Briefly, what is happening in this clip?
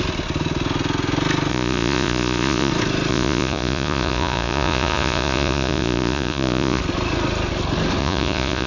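Dirt bike engine running, heard from on the bike, its pitch rising and falling again and again as the throttle is opened and closed along the trail.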